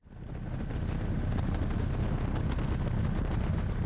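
Steady helicopter noise heard from on board: a low rotor and engine rumble with wind hiss, fading in over the first second.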